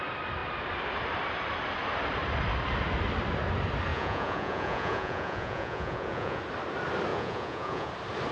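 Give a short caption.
Airbus A330-343's Rolls-Royce Trent 700 engines on final approach passing close by.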